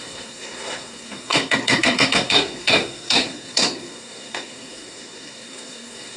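A cooking utensil clattering against a frying pan while stirring: about ten sharp knocks, quick at first and then slowing, over about two and a half seconds.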